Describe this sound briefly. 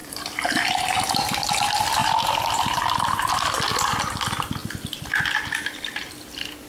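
A can of Sunkist Shine on the Beach cracked open with a sharp click.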